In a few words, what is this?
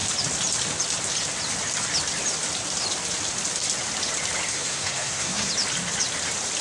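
rain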